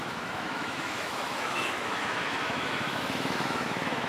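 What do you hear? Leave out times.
Motorcycle engines running in a crowded lot.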